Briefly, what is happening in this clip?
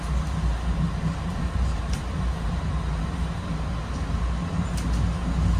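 Inside a Bombardier Comet IIM commuter rail coach: a steady low rumble with creaks and a few clicks from the car body.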